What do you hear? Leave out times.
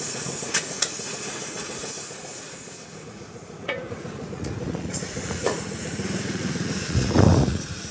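Gas torch flame hissing steadily as it heats an aluminium alloy wheel rim and melts aluminium filler rod onto a damaged spot, with a few sharp knocks in between.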